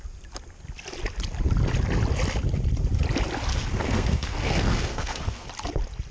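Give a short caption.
Water splashing and sloshing as a hooked speckled trout thrashes at the surface near a landing net.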